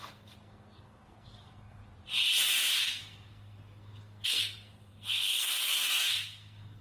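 Argon cylinder valve cracked open in short bursts, gas hissing out of the open outlet fitting to purge any debris before the regulator goes on: a hiss of about a second, a brief blip, then another hiss of about a second.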